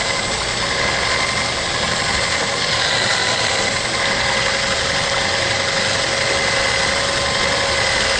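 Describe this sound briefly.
Small handheld electric mixer with a whisk attachment running steadily, a constant motor whine as it beats liquid cake batter in a glass bowl.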